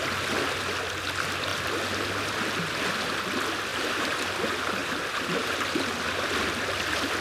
Roth an der Our, Deutschland - Bettel, border river Our
Am Grenzfluß Our der nach einer regnerischen Nacht gut gefüllt und aufgewühlt hier gut knietief Wasser führt. Das Geräusch des fließenden Wassers. Im Hintergrund das sonore Brummen von Fahrzeugen auf der nahe liegenden Bundesstraße.
At the border river Our. After a rainy night the river is well filled with water and here about knee deep. The sound of the troubled water. In the background the sonorous hum of traffic at the main street.
7 August, 13:15